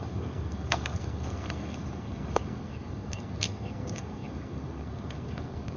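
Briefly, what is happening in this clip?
Dry twigs and leaf litter snapping and crackling now and then as a person moves about and handles dead wood on the forest floor. A faint steady outdoor background runs underneath.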